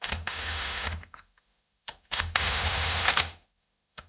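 Cordless Makita impact driver tightening bolts on a car differential: two bursts of rapid hammering clatter, each a little over a second long, with a short pause between.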